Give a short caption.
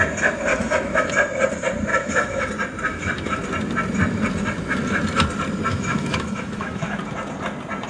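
Model GWR 57XX 0-6-0 pannier tank locomotive in O gauge, its Zimo DCC sound decoder playing a steady beat of steam exhaust as it runs with a train of wagons.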